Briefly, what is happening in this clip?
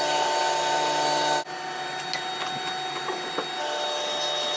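Laser engraver running while it burns a logo into plywood: a steady machine hum with several held tones that shift at a few cuts.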